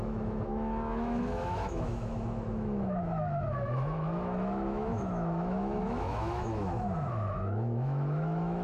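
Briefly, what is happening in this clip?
Race car engine heard from inside the cabin, held at high revs.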